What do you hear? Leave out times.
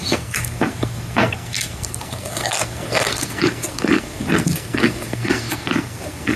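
Oven-baked cornstarch chunks being bitten and chewed: many quick, irregular crunches close to the mouth, over a faint steady low hum.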